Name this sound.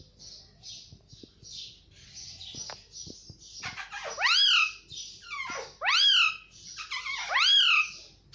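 parrot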